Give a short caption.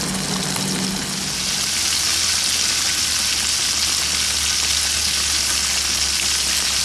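Flour-coated chicken thighs deep-frying in hot oil in a small wok.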